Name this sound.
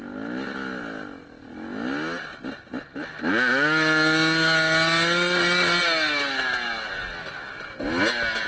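motorcycle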